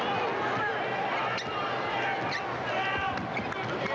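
Basketball being dribbled on a hardwood court amid a steady arena crowd din, with short high squeaks from sneakers.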